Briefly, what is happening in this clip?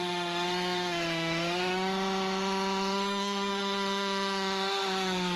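Husqvarna 562 XP two-stroke chainsaw held at full throttle through a long cut in wood, its engine note steady under load.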